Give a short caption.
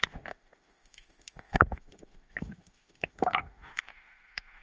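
Underwater sound heard on a diver's camera.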